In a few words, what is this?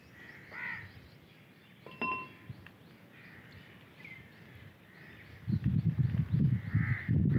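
crow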